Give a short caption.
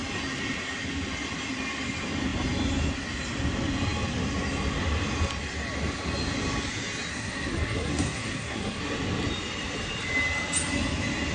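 Double-stack intermodal railcars rolling past close by.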